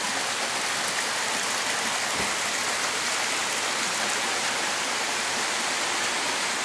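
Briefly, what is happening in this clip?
Steady rush of running water churning into a koi pool.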